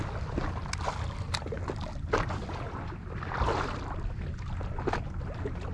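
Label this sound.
boat hull waves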